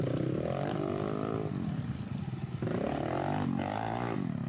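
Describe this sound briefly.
Pit bike engines revving up and easing off over and over as the bikes are ridden over dirt jumps.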